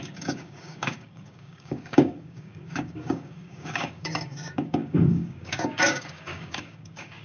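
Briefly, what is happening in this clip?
Hands kneading rice-flour dough in a steel bowl: irregular clinks and knocks as the hands and glass bangles strike the bowl's metal side.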